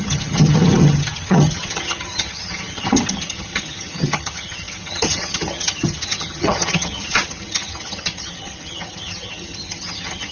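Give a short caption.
Scattered clicks and knocks of a steel spoon against a pan and containers while cooking, over a steady high hiss.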